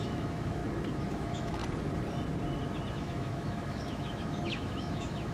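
Wild birds chirping in short, high notes, busiest in the second half, over a steady low rumble, with a faint click or two.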